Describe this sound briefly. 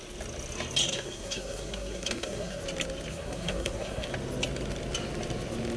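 Car engine running steadily, heard from inside the cabin while driving slowly over a rough gravel and sand track, with scattered clicks and rattles from the car jolting over the ruts.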